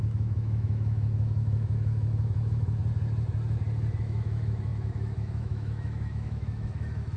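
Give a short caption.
Toyota 1JZ-GTE twin-turbo inline-six engine idling steadily, a low even hum through the exhaust with no revving.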